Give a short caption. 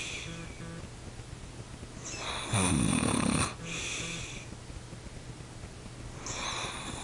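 A man snoring in his sleep with his mouth open.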